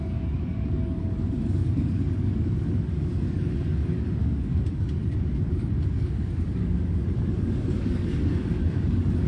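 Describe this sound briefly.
Long double-stack freight train passing close by, led by BNSF diesel locomotives.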